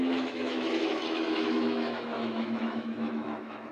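Piper PA-34 Seneca's twin Continental TSIO-360 piston engines and propellers running as the aircraft flies overhead. The engine note drops in pitch about halfway through as it passes, and the sound then eases off slightly.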